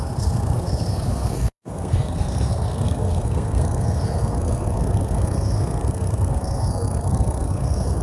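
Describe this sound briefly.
Outdoor ambience: a steady low rumble.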